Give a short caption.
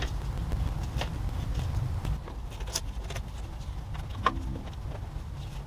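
Hand work on engine intake parts: scattered clicks and light knocks of plastic and rubber pieces being handled and fitted.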